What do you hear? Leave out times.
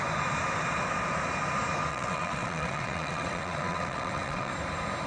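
Delta CRJ-700's twin General Electric CF34 turbofan engines at taxi power, a steady jet whine of several high tones over a broad rumble.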